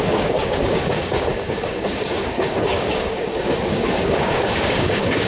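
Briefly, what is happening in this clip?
Express passenger train running at speed, heard from an open coach door: a steady rumble of the coaches with the clickety-clack clatter of wheels over the rails.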